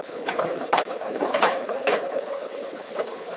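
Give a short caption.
A resort buggy rolling along, with a steady hum.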